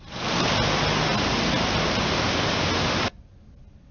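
Heavy rain falling, a loud steady hiss that swells in quickly and cuts off abruptly about three seconds later.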